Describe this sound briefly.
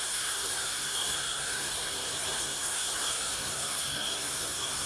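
Steady, loud machine noise from the repair work, a continuous grinding hiss like a power tool cutting.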